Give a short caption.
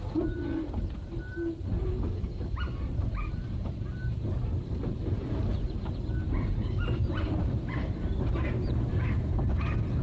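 Narrow-gauge steam locomotive pulling away. Its exhaust chuffs grow louder and quicker as it gathers speed, over a rising rumble of the wheels on the track.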